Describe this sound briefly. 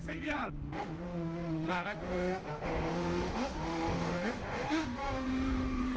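Yamaha XJ6 motorcycle's inline-four engine, loud, accelerating and shifting through the gears on the move, its pitch climbing and dropping again and again.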